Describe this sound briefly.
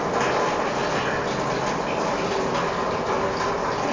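Rain falling on a corrugated metal roof: a dense, steady patter of small ticks with no let-up.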